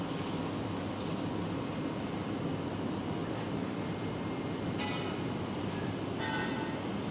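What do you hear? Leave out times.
Zip lock bag film blowing machine running: a steady loud mechanical drone.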